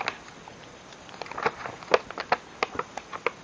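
Paper pages of an instruction manual being turned and handled with gloved hands: a scattered run of short paper crackles and taps.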